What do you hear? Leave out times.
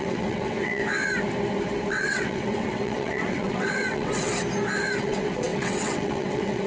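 Crows cawing repeatedly, short harsh calls coming in loose bouts, over a steady low machine hum.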